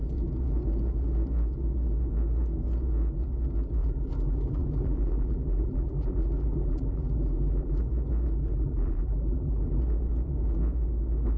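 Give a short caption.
Wind buffeting the microphone of a bicycle-mounted camera while riding, a loud steady rumble, mixed with tyre noise on asphalt and scattered small clicks and rattles from the bike.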